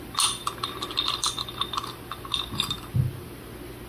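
Small decorative pumpkins clicking and clinking against each other and the glass jar as they are picked out by hand: one sharper clink about half a second in, then a string of light, faint taps.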